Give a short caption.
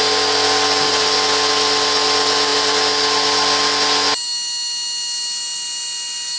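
Electric pressure-washer pump running steadily, forcing water into a hydroforming press to bulge a steel handpan shell.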